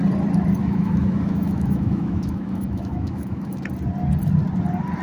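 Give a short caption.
Road traffic: cars running along a busy street in a steady low rumble.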